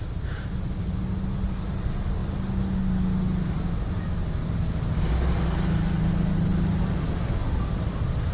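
Vehicle engines idling in stopped traffic: a steady low engine hum, with a louder swell of passing-vehicle noise a little past the middle.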